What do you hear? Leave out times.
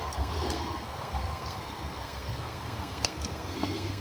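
A fox moving about on a straw-and-sawdust floor: faint scattered clicks and soft rustles over a low steady hum.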